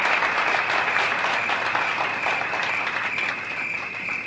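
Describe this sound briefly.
Crickets chirping in a steady pulsing trill.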